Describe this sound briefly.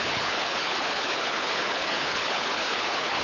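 Oulanka River rapids rushing.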